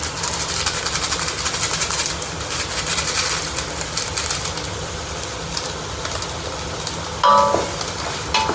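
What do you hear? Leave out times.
Shrimp cooking in a large aluminium pot.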